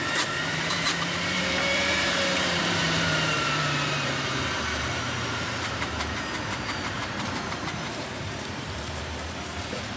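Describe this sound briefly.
Electric centrifugal juicer's motor running, its pitch sagging and recovering again and again as carrots and fruit are pushed down the feed chute onto the spinning cutter disc.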